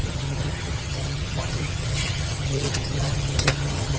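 Chunks of charcoal clicking and scraping now and then as hands press them into a clay orchid pot, over a steady low rumble.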